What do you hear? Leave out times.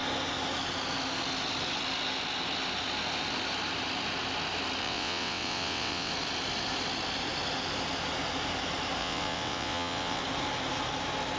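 Light single-engine propeller plane running steadily in level flight, heard inside the cockpit: an even engine and propeller hum with a few constant tones, under loud rushing airflow.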